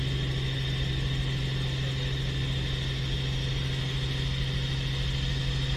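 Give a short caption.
Helicopter heard from inside the cabin in flight: a steady low drone with steady high-pitched whines above it, unchanging throughout.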